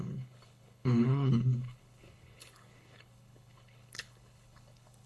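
A person humming a closed-mouth "mmm" of enjoyment twice while eating, each hum about a second long with a wavering pitch, the second just past half a second in. Faint chewing and mouth clicks follow.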